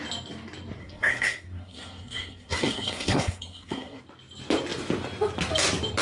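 Labrador puppy playing roughly with a toy on a tiled floor: scattered knocks, scuffles and paw scrabbles, the loudest knock about three seconds in.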